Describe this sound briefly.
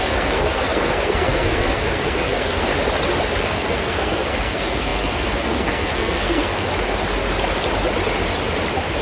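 Steady rush of river water flowing over a shallow stony bed, with a low rumble underneath.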